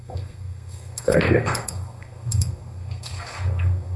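A few faint, sharp clicks over a steady low hum, otherwise near silence.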